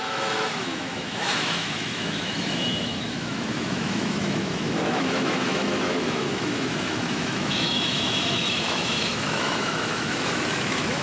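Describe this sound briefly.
A steady stream of motorcycles riding past at low speed, their engines running and revving.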